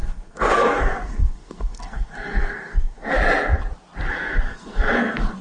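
A hiker breathing hard, in and out about once a second, while climbing a steep mountain trail on foot, with dull footfalls underneath.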